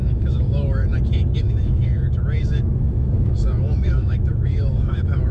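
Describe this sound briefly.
Steady low rumble of road and engine noise inside the cabin of a moving 2017 Honda Civic EX-T, under a man talking.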